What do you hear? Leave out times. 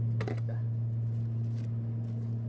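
Air conditioner running with a steady low hum. Faint rustling of ketchup sachets being torn and squeezed.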